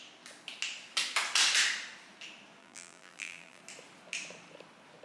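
Nerf foam-dart blaster with a revolving drum being primed and fired, about a dozen sharp clicks and pops, bunched thickest and loudest around one and a half seconds in.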